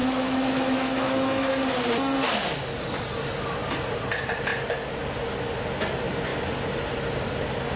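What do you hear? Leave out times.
Countertop blender running at full power, crushing ice into a coffee frappé with milk, espresso and frappé powder.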